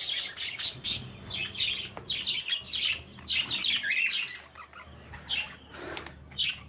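Small parrots in an aviary chirping: a rapid run of sharp, high calls, each falling in pitch, several a second, with short pauses between bursts.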